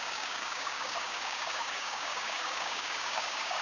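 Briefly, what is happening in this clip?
Stream rushing over stones, a steady, even water noise.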